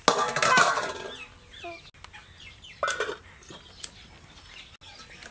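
Chickens clucking: one loud, drawn-out call lasting about a second near the start, and a second shorter call about three seconds in.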